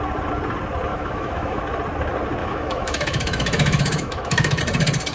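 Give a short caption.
Wood lathe running with a hand-held turning tool cutting into a spinning wooden blank: a loud, rough cutting noise broken by short gaps as the tool comes off the wood.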